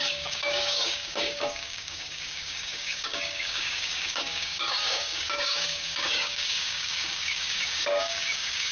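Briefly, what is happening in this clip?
Raw shrimp sizzling in hot oil in a wok with shallots, garlic and chilli.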